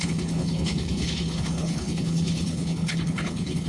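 An engine idling steadily with a low, even hum, with a few light clicks scattered over it.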